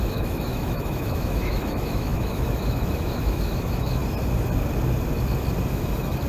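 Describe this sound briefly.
Night-time outdoor ambience: crickets chirping in short, repeated pulses over a steady low rumble.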